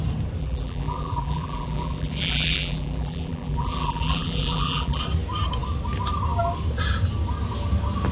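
Short bird chirps at about the same pitch, repeating over a steady low rumble, with patches of soft rustling.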